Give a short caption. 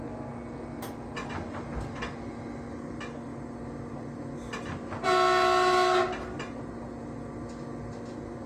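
Steady running noise and a constant low drone inside a train's driver's cab as it travels.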